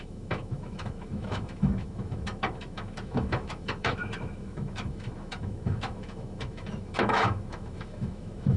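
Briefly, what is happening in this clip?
Irregular knocks, bumps and rustling, the handling noise of a car being searched, over a steady low hum.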